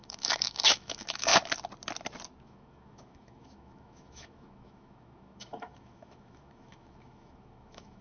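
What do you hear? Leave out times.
Trading cards being handled and slid through by hand.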